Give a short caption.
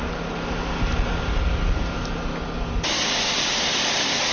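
Turboprop engines of an Air Force hurricane-hunter WC-130J aircraft: a loud, heavy low rumble with steady droning tones.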